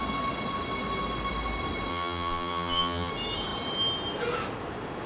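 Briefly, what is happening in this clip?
Forchbahn metre-gauge electric train pulling into the platform and braking to a stop, growing louder as it approaches, with a steady high whine. Just before it halts there is a short burst of wheel and brake squeals, which cut off as the train comes to rest.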